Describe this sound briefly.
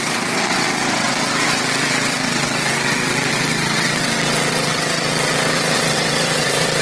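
Briggs & Stratton 12 hp single-cylinder engine on a Craftsman riding lawn tractor idling steadily just after a cold start, the engine still cold.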